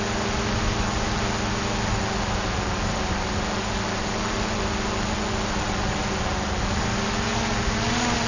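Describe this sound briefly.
DJI Mavic drone's motors and propellers whining steadily, with small dips and rises in pitch as the throttle changes.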